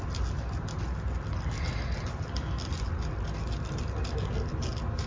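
Eyebrow razor cutting through the lace of a lace-front wig: a faint, irregular run of short scratchy strokes.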